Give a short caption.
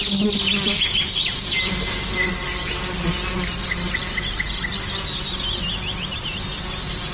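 Meadow ambience: many birds singing with short chirps and trills, and insects buzzing, their buzz coming and going as they pass.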